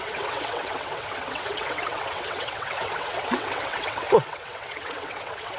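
Shallow stream water flowing and rippling steadily past a muddy bank. Two short chirps sliding down in pitch break in about three and a half and four and a half seconds in, the second louder.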